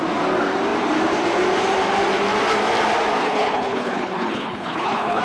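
Several stock car engines running at racing speed over a dense roar, their pitch slowly rising and falling, with engines rising in pitch near the end.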